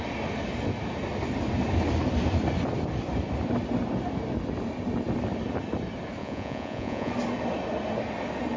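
Coaches of an express passenger train rushing through a station at speed: a continuous loud rumble and rattle of steel wheels on the rails, swelling about one and a half seconds in.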